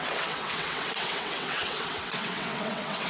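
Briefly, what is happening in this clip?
Soft rustling and scattered light clicks from a discarded cloth shirt being prodded and lifted by hand on a wet tunnel floor.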